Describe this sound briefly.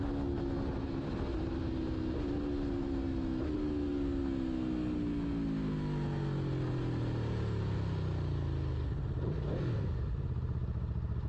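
Aprilia Tuono V4 sportbike engine heard on board while riding.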